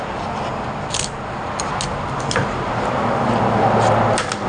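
Kitchen knife cutting through a raw mud crab's shell, with several sharp cracks and crunches spread across the few seconds over a steady background noise.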